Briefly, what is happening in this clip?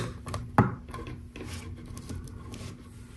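Small plastic LEGO pieces clicking and tapping in an irregular run as round 1x1 tiles are picked from a loose pile and pressed onto the studs of a LEGO Art panel, over a faint steady hum.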